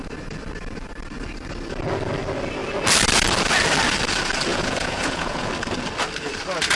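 A car crash heard from inside the car through the dashcam's microphone. Heavy road and vehicle rumble swells, then a sudden violent impact comes about three seconds in, followed by continued loud crash noise with several sharp knocks.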